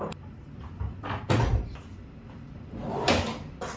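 Kitchen cabinet door clicking and knocking shut about a second in, then a kitchen drawer sliding open near the end, with a click as it stops.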